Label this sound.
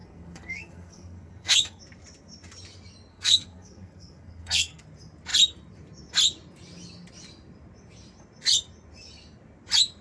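myna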